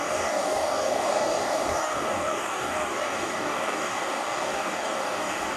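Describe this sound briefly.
Steady blowing hiss of the heater warming the hot end of a home-built Stirling engine, with no clear beat from the engine itself.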